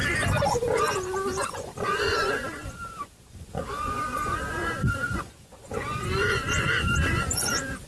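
Warthog squealing in a string of about five drawn-out, wavering cries, with low grunting sounds underneath, as a pack of African wild dogs pulls it down and feeds on it.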